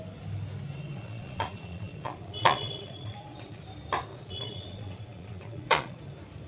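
Steel plates and utensils clinking: about five sharp knocks with a brief metallic ring, the loudest near the middle and about five and a half seconds in, over a low steady hum.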